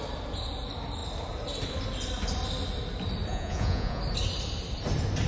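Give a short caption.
A basketball game on a hardwood court in a large gym: the ball bouncing repeatedly on the floor, with players' shouts echoing through the hall.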